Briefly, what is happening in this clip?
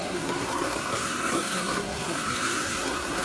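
Black and Decker 4.8 V Dustbuster cordless sweeper running on carpet: a small battery motor hums steadily under a higher whine.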